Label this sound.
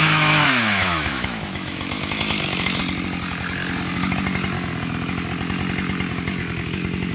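chainsaw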